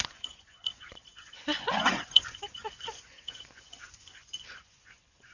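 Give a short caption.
Two dogs, a wire fox terrier and a basset hound, playing: short dog vocal noises.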